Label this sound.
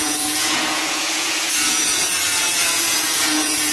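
power tool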